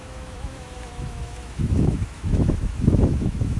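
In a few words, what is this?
wind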